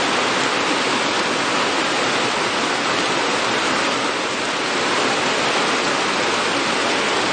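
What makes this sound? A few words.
rain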